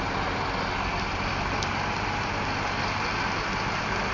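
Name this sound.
crane engine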